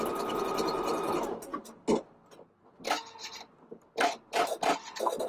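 Embroidery machine stitching, a fast even run of needle ticks, stopping about one and a half seconds in; then scattered short clicks and knocks.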